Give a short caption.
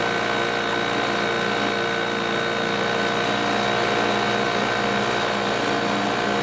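Small two-stroke Yamaha outboard motor running steadily with the boat under way.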